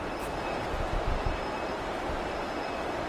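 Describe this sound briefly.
Aikido partner thrown and landing in breakfalls on a gym mat.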